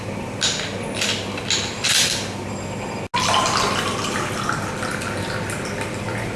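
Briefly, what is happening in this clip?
Crushed ice spooned into glasses of lemon water.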